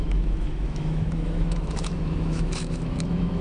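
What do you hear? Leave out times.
Car engine and road noise heard from inside the cabin as the car pulls away and accelerates.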